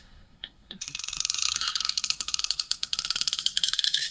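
Comb teeth flicked by fingers right at the microphone: a couple of single clicks, then from about a second in a fast run of clicks that blends into a buzzing rasp, rising slowly in pitch and stopping near the end.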